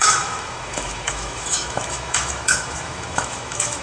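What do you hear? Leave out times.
Metal fork mashing ripe banana in a stainless steel bowl.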